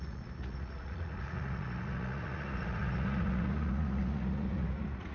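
Naturally aspirated 2.5-litre Mitsubishi diesel engine in a converted 1955 Oldsmobile, heard from inside the cabin while driving. The revs climb over the first few seconds, hold a little louder, then drop about five seconds in.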